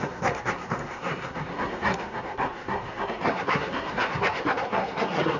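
A plastic filler spreader rubbing over a vinyl registration sticker on an aluminium boat hull in quick, repeated short strokes, pressing the sticker flat and working out air bubbles.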